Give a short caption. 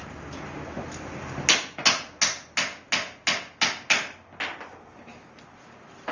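Willow basket being woven by hand.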